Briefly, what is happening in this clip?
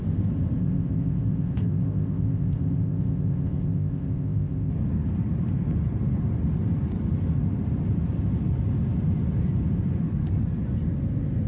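Steady low roar of engine and airflow noise inside the cabin of an Airbus A320 climbing after takeoff, with a few faint ticks.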